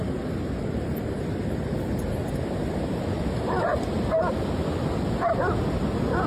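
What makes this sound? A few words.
dog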